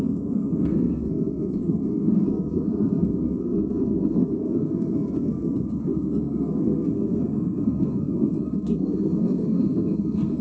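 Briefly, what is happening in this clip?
Jet airliner cabin noise during the climb after takeoff: a steady low rumble of the engines and airflow.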